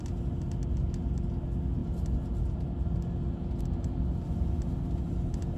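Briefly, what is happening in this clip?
Inside a GO Transit coach bus on the move: a steady low rumble of engine and road noise with a constant hum of several tones and faint scattered rattles.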